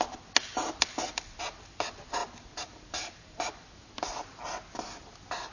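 Irregular light taps and short scratchy strokes of a pen and fingertip on the painted skin of a model jet wing, feeling for a hard point hidden under the surface.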